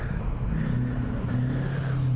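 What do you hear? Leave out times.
A vehicle engine running steadily at a low idle.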